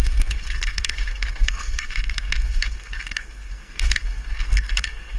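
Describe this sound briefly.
Downhill mountain bike ridden fast over a rough trail: the bike's chain, frame and tyres rattling and clattering over rocks and roots, with wind buffeting the helmet-mounted microphone.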